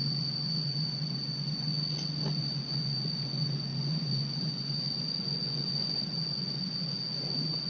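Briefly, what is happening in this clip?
A steady low hum with a high, even insect whine above it, which barely wavers.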